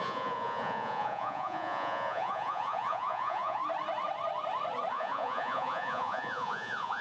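Several emergency sirens sounding together from a police motorcycle escort and an INEM ambulance: a slow wail falling in pitch, then a fast yelp from about two seconds in, joined about five and a half seconds in by a slower rise-and-fall yelp.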